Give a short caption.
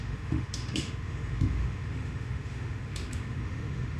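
Airbrush spraying white cocoa butter, fed by a compressor set at 50 psi.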